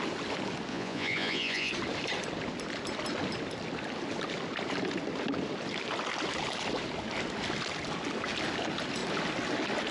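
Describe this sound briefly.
Small wind-driven waves lapping and slapping against a fishing kayak's hull, with wind on the microphone.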